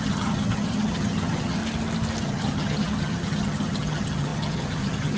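River water trickling, over a steady low hum.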